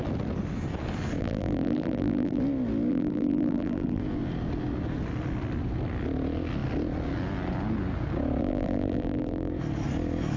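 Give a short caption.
Motocross dirt bike engine revving up and down over and over as the rider works the throttle around the track, heard from a camera mounted on the bike.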